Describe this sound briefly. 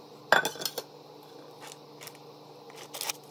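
A metal spoon clinking and scraping against stainless steel mixing bowls as a salad is stirred: scattered sharp clicks and short clattering runs over a low steady hum.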